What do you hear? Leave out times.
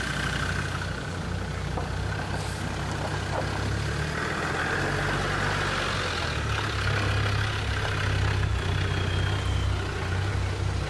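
Land Rover Defender's diesel engine running at low revs as it drives slowly past over a rocky gravel lane.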